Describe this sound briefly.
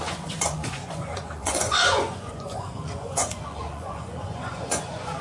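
Fine-mesh metal sieve knocking against the rim of a stainless steel mixing bowl while flour is sifted through it: a few sharp metallic clinks spread out over a soft background.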